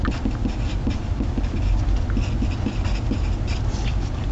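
Pencil writing on paper held on a clipboard: faint scratching in many short strokes as a word is written.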